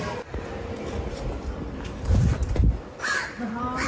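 A crow caws once, about three seconds in. Just before it comes a low rumble of wind or handling on the microphone, which is the loudest sound here.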